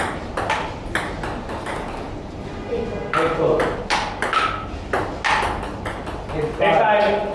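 Table tennis rally: the ball clicks sharply off the paddles and the table, about one hit every half second. Voices call out in the middle and loudly near the end.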